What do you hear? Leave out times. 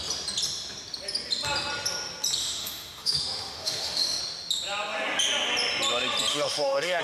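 A basketball bouncing on a hardwood court as players dribble it, with players' voices echoing in a large, nearly empty indoor arena.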